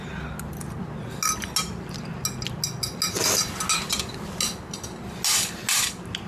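A fork clicking lightly against a bowl of instant noodles amid the small sounds of eating. Then a run of short noisy bursts follows, the loudest two close together about five seconds in.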